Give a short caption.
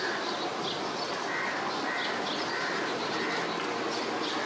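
Birds calling repeatedly over a steady background din.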